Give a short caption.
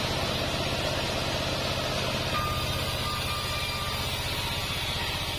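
Band sawmill running steadily, its blade sawing a waru log into boards, with a steady low machine drone under the cutting noise.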